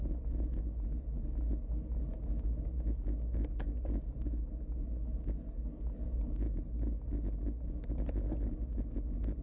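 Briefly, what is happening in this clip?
Wind buffeting a camera's microphone on a moving bicycle, a steady loud low rumble, with tyre noise on asphalt and scattered light clicks and rattles as the bike rolls over the road's sealed cracks.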